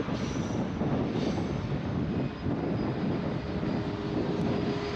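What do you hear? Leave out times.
Two Aurizon narrow-gauge diesel-electric locomotives, 4039 and 2817, running light past, their engines and wheels on the rails making a steady sound throughout.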